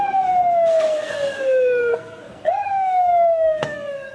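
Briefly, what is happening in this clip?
Siren of a Carabineros armored riot-control vehicle wailing.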